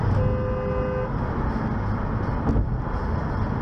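A car horn sounds once for about a second, over steady tyre and road noise on a wet highway heard from inside a moving car. Brief low thumps come near the start and about two and a half seconds in.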